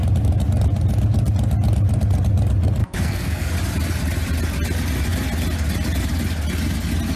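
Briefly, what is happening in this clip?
Loud car engines running steadily, the sound cutting abruptly from one car to the next. The longest stretch is a deep, even engine note from a car with a chrome BDS supercharger through its hood.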